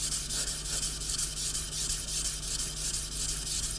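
Steel chisel back being rubbed in rapid back-and-forth strokes on abrasive paper over a glass plate, a steady gritty scratching: the back is being flattened and polished.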